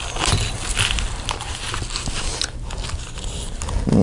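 Rustling and crinkling as hands pull a paper promo card out from under the elastic straps of a packed first aid kit compartment, with a couple of short crackles.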